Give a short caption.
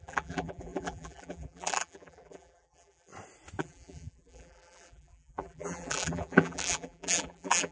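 Ratchet wrench with a 16 mm socket clicking in several quick runs as its handle is swung back and forth, undoing the two bolts at the top of a rear shock absorber.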